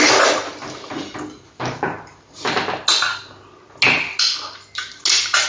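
Close mouth sounds of eating okra banga soup and starch by hand: wet slurps, lip smacks and finger-sucking. The first and loudest slurp comes at the very start, then shorter ones follow about once a second.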